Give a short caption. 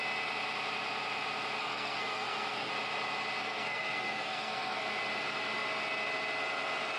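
Smeal aerial ladder fire truck's engine and hydraulics running steadily as the aerial ladder is raised and moved.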